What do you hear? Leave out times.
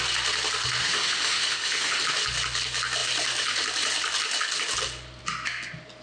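Ice rattling fast and hard inside a stainless-steel cocktail shaker being shaken vigorously to chill and froth an espresso martini.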